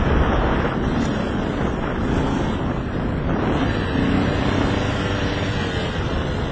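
Heavy wind buffeting the microphone over an enduro motorcycle engine revving up and down as it rides. The wind noise is the loudest sound.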